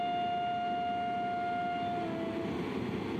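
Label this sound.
train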